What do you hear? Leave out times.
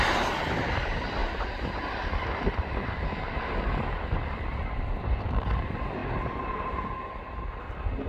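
Boeing 787-9 Dreamliner's turbofan jet engines at takeoff thrust.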